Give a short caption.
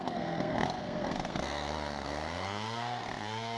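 Stihl MS070 two-stroke chainsaw cutting into a standing wadang tree trunk, its engine pitch dipping and recovering over and over as it cuts.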